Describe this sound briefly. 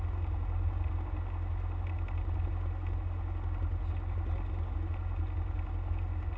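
Cessna 172's piston engine and propeller running at low taxi power, heard from inside the cockpit as a steady low drone.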